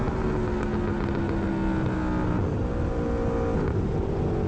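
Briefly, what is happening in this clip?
2021 Aprilia Tuono V4 1100 Factory's V4 engine breathing through an uncatalysed SC Project S1 exhaust, heard from inside the rider's helmet. It revs up hard through several gear changes, with a sharp drop in pitch at each shift.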